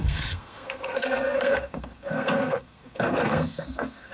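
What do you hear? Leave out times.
A couple of heavy knocks.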